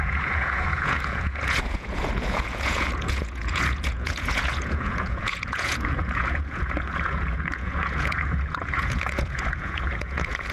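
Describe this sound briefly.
Water rushing and sloshing along the hull of a surfski as it surfs breaking waves, with frequent sharp splashes of spray hitting the bow-mounted camera over a steady low rumble.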